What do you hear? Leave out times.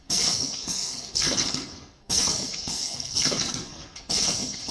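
Automatic honey stick bag packaging machine running: its pneumatic sealing and cutting jaws clack rapidly and repeatedly in a steady rhythm.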